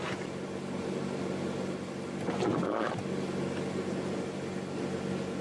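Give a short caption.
Steady hum of a vehicle engine idling, with four brief louder bursts of noise spread through it.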